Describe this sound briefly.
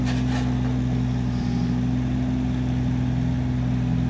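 Kubota KX016-4 mini excavator's three-cylinder diesel engine running steadily while the hydraulics work the boom, arm and bucket and slew the upper body, the engine note dipping and recovering slightly a few times as the hydraulics take load.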